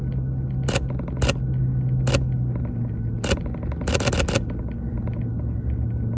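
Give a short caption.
Outdoor ambience.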